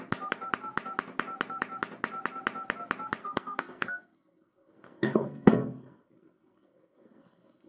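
Phone dialer keypad beeping in quick succession, about five two-tone key beeps a second, each with a hard tap as the touchscreen keys are struck with a hammer head; it stops about three and a half seconds in. About a second later come two louder knocks.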